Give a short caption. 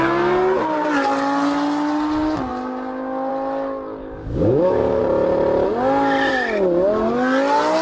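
Audi R8 V10 Plus's V10 engine, breathing through a Fi Exhaust valved catback, accelerating hard through the gears in launches and flybys. Its pitch climbs steeply and falls sharply at each upshift, over several separate runs.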